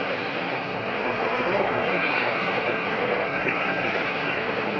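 Boeing 787-8's GEnx jet engines running at taxi power as the airliner taxis past: a steady loud rushing hum with a high whine that swells a little about two seconds in.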